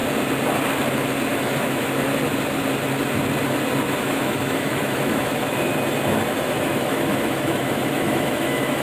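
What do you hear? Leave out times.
KERN 150-watt laser metal cutter running while it cuts 18 gauge mild steel: a steady, even rush of noise with a low hum underneath.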